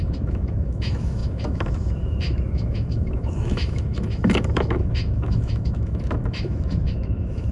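Light clicks and taps of a small rockfish being handled and unhooked by hand, with a stronger knock about halfway, over a steady low rumble.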